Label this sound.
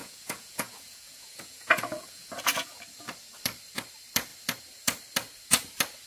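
tool on wood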